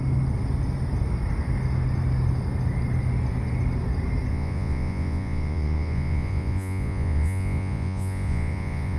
Hutan Rekreasi, Melaka, Malaysia - Dusk Chorus at Recreational Forest
Dusk chorus. In the background is the busy road nearby the recreational forest entrance. People are leaving as its approaching dark.